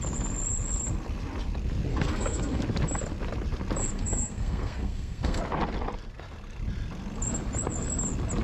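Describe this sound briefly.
Mountain bike ridden fast along a dirt singletrack: wind rushing over the microphone and tyres running on dirt, with the bike knocking and rattling over bumps.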